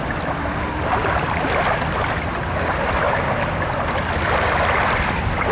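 Calm sea water lapping and trickling gently at the shoreline: a steady fizz of small ripples with many tiny splashes and no single loud event.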